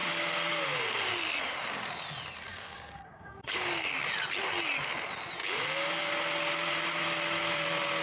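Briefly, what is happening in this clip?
Electric angle grinder fitted with a buffing wheel running, polishing a rusty steel spanner held against the wheel. The motor whine is steady, winding down and speeding back up several times.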